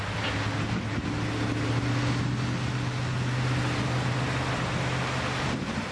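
A vehicle engine running steadily with a low hum, slightly louder in the middle, with wind noise on the microphone.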